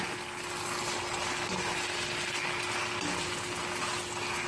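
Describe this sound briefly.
Noodles, chicken and sauce sizzling in a hot wok as they are stir-fried and tossed with two wooden spatulas.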